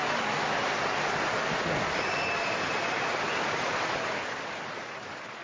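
A large audience clapping steadily, then the applause fades away over the last couple of seconds.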